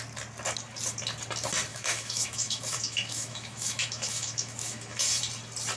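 Knife slicing through a red onion held in the hand: a string of quick, irregular crisp snicks over a faint steady low hum.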